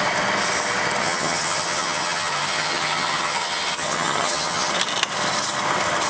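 Wood lathe running while a turning chisel cuts a spinning wooden goblet blank: a steady hiss of the cut over the motor's hum, with a short click about five seconds in.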